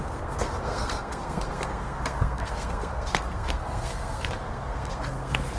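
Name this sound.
handling noise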